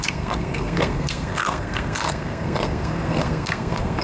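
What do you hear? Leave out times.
A person chewing with the mouth open and crunching raw vegetables, raw yard-long beans among them.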